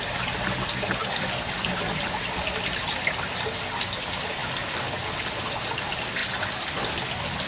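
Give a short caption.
Steady trickling of water, with faint scattered ticks.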